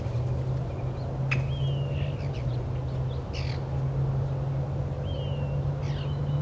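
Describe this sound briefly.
Wild birds calling.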